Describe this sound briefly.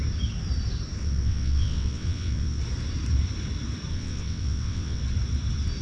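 Outdoor ambience: a low steady rumble, the loudest part, under a steady high insect drone.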